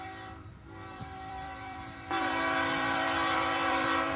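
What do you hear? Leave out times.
Air horn of an approaching GE ES44AC diesel locomotive sounding a chord in a series of long blasts with brief gaps.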